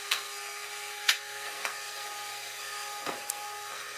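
A few sharp clacks of hard plastic toy parts being handled, the loudest about a second in, over a steady background hiss and hum.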